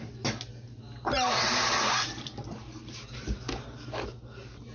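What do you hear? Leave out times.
Teeth being brushed with a bamboo toothbrush, the faint scrubbing broken by three short rushes of water at the bathroom sink.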